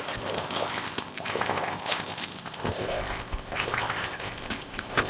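Kayak paddle strokes: the blades dipping and pulling through calm water, with irregular drips and small splashes.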